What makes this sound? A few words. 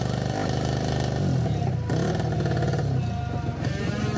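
motorcycle engine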